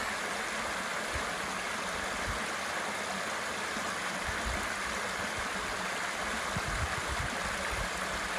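Small creek running over stepped rock ledges in a low cascade: a steady sound of splashing, flowing water.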